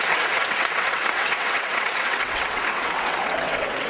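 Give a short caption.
Audience applauding, the clapping starting all at once and carrying on steadily.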